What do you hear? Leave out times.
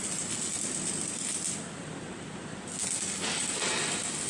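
Automatic arc welder running a weld along a steel semi-trailer main beam: a steady crackling sizzle from the arc.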